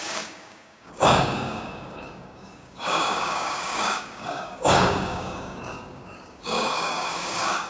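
Four breathy whooshes about two seconds apart, each starting suddenly and fading away; the first and third are the loudest.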